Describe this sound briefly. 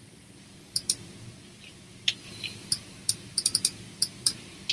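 Irregular clicks of a computer mouse and keyboard, some single and some in quick runs, as text is placed and typed in Adobe Illustrator. A faint low hum sits underneath.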